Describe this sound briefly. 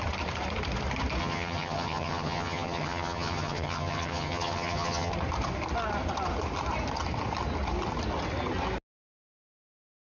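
Hooves of a group of Camargue horses clip-clopping at a walk on a paved street, with people talking close by.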